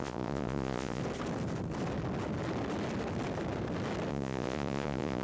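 Strong wind rushing over the microphone, a loud, steady noise with no breaks.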